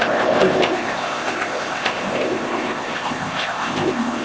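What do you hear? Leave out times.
Model train running along the track: a steady rolling rumble of motor and wheels with scattered light clicks.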